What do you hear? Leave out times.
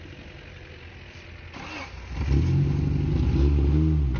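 Off-road 4x4's engine revving up and down repeatedly as it works over rough ground.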